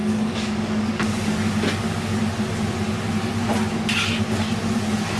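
Steady low hum of a restaurant kitchen's exhaust hood, with a few light clinks of utensils and a short clatter about three and a half seconds in.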